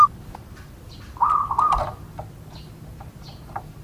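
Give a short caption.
Zebra dove (perkutut) cooing in phrases of fast, pulsing trilled notes.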